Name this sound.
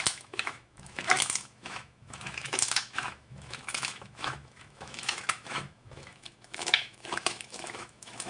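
slime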